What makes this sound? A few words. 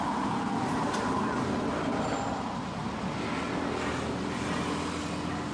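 vehicle engine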